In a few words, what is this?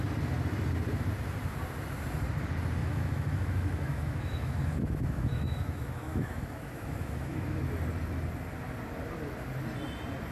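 background rumble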